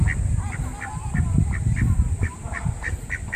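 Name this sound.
duck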